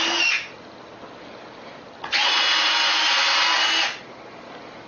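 Hobby King DSR-B landing-gear retracts on an RC jet cycling, giving a steady motorized whine: one run ends about half a second in and a second run of under two seconds follows, the gear moving up and down.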